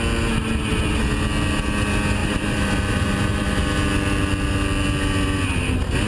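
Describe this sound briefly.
Aprilia RS 50's 50 cc two-stroke single-cylinder engine heard onboard while riding, with wind rush.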